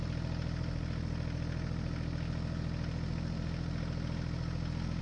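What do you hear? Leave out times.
An engine idling steadily.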